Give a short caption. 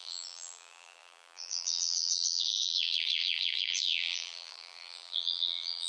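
Birdsong: songbirds chirping and calling.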